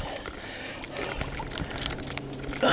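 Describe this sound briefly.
Kayak paddle stroke in still water.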